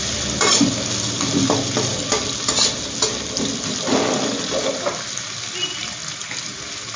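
Oil tempering with soaked chana dal and curry leaves sizzling in a metal kadhai, with a steady hiss. A flat metal spatula scrapes and clicks against the pan as it is stirred, sharpest about a half and two and a half seconds in.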